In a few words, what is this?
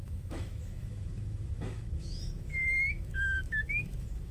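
shama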